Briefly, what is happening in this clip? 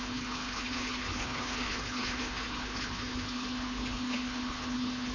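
Rotary feeding turntable of an automatic flat-bottle filling and capping machine running: a steady motor hum with one even tone over a constant hiss.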